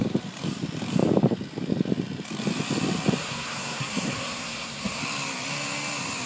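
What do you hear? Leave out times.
Gasoline chainsaw cutting through a felled tree trunk.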